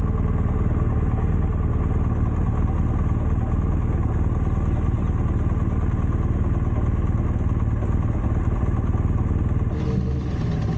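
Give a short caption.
BMW R1200GS motorcycle's boxer-twin engine running steadily.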